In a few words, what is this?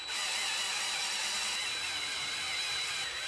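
power drill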